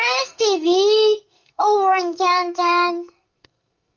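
A child's voice singing wordless, high-pitched notes in two phrases: the first gliding up and down, the second a few short held notes. It stops a little past three seconds in.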